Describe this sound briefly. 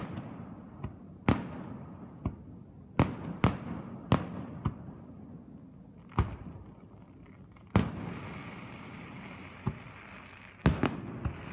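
Aerial fireworks display.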